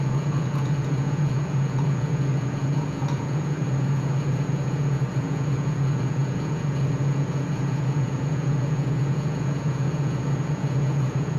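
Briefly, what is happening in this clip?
Teeth being brushed with a manual toothbrush.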